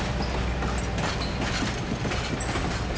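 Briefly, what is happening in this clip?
Passenger train passing close by: steel wheels clicking over the rail joints, with a steady low rumble.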